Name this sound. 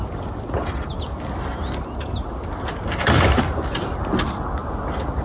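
birds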